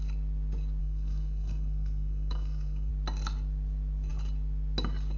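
A few faint, scattered taps and clinks of a hand working on a china plate of chopped coriander, over a steady low electrical hum.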